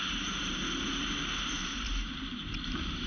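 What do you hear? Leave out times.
Car engine revving up and down hard through an autocross run, heard from inside the cabin, with tyres squealing in the corners.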